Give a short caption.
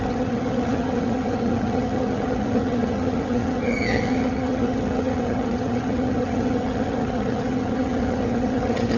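A steady low mechanical hum.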